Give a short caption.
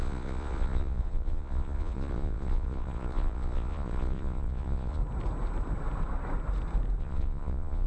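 Car driving on a country road, heard from inside the cabin: a steady low rumble of engine and tyre noise as it picks up speed.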